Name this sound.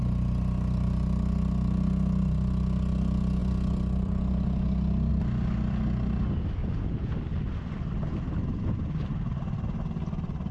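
outboard motor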